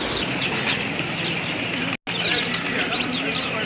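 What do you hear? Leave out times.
A dense chorus of short, rapid bird chirps over the low cooing and wing flaps of a large flock of rock pigeons.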